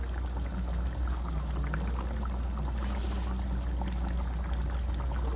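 Pork igado stew simmering in a wok on a gas burner: a steady bubbling with many small pops, over a low steady hum.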